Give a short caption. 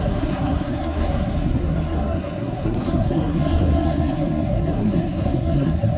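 Engine drone of a large container ship under way: a steady low rumble with a humming pitch, its higher hum slowly weakening.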